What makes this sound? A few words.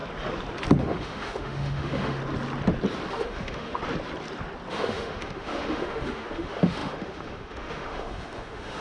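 kayak paddle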